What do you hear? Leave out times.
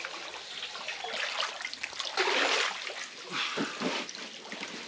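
Hot spring water running steadily into an outdoor stone footbath.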